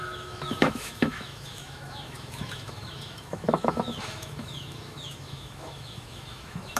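A stainless-steel bowl clanks and rings briefly as whole plucked chickens are set down in it: once at the start and again about four seconds in. Chickens cluck in the background, along with a bird's repeated short falling chirps.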